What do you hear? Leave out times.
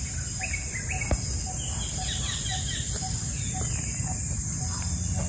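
Steady high-pitched drone of insects, crickets or cicadas.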